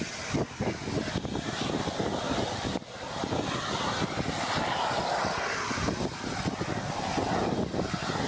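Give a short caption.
McDonnell Douglas MD-11F trijet's engines running loud at high power, a steady jet roar with jet blast buffeting the microphone.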